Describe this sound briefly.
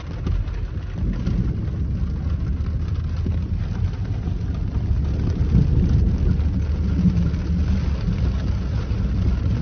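Car cabin noise while driving on a wet road: a steady low rumble of engine and tyres with a hiss of water spray from the tyres.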